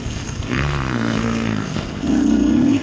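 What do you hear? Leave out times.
Off-road dirt bike engine heard on board, revving hard and backing off again and again as the throttle is opened and shut along a tight race trail.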